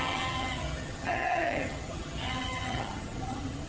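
Three short animal calls about a second apart, each falling in pitch.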